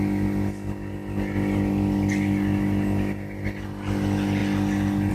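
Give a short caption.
Hot-air heat gun running: a steady motor hum with a hiss of blowing air, heating a phone's display panel to loosen its adhesive.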